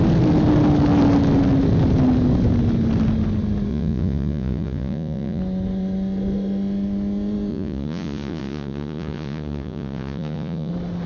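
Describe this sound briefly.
2007 Yamaha R1's inline-four engine at racing speed, heard onboard under heavy wind rush.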